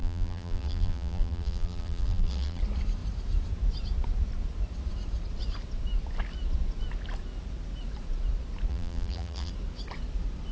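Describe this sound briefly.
Water lapping and splashing lightly against an inflatable float tube, with many small scattered ticks and drips over a steady low rumble.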